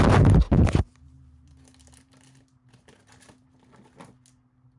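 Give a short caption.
Craft supplies being rummaged through.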